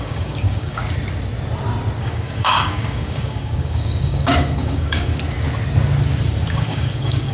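A steel ladle clinking against a metal kadhai while stirring a thin, watery curry, with one loud sharp metal clank about two and a half seconds in. A steady low hum runs underneath.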